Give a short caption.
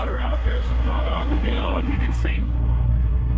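Irrigation pump engine running steadily at a constant speed.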